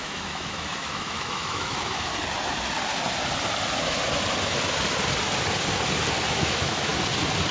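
Small waterfall pouring from a stone wall into a stone pool: a steady rush of splashing water that grows louder as it comes closer, then cuts off suddenly at the end.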